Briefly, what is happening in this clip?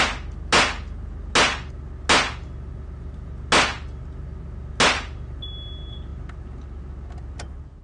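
A shot timer's high start beep.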